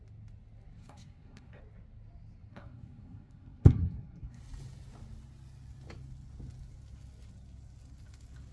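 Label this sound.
sizzling food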